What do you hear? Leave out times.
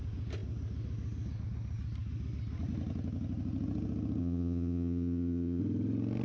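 Victory Vegas V-twin motorcycle engine running through a Bassani Pro-Street turnout exhaust, pulling away under acceleration.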